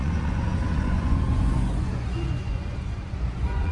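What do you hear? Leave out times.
Truck's diesel engine running under way, with road noise, heard inside the cab.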